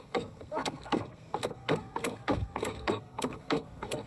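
A motor-driven rubber mallet on a homemade fishing thumper knocking repeatedly against the boat hull, about four knocks a second, to draw fish to the boat.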